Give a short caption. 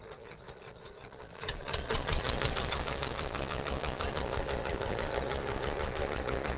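Wooden fishing boat's engine starting up.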